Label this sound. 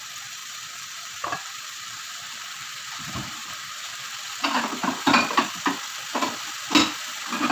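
frying pan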